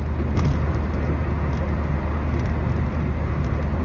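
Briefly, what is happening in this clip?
Steady road noise heard inside a car cruising at highway speed: a low rumble of tyres and engine with a little hiss, its low drone shifting slightly a couple of times, and a few faint ticks.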